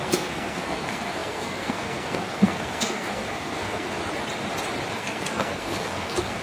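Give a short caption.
A steady hiss with scattered small clicks and wet smacks from people eating rice and pork by hand from a metal tray.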